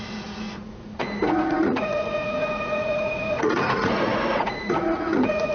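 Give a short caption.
HID Fargo DTC4250e ID card printer running a colour test print.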